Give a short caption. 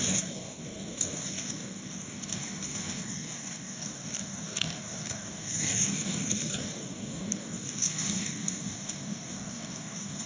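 Vacuum cleaner hose with a crevice tool sucking dry rice and bath salt crystals out of carpet: steady suction noise with a crackling rattle of grains going up the hose, swelling in surges as the nozzle passes through thicker patches.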